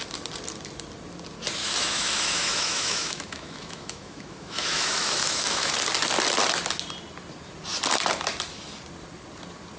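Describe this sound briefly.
Breath blown through a straw into a foil balloon's valve: about six long airy puffs with short pauses between, the foil crinkling as the balloon fills.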